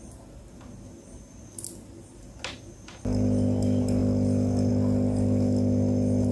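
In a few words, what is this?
air pump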